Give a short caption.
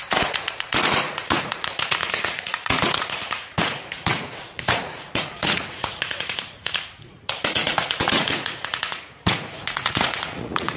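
Sustained blank small-arms fire in a mock battle.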